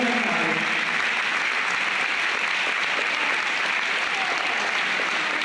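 Audience applauding steadily, with a voice heard over the clapping in the first second.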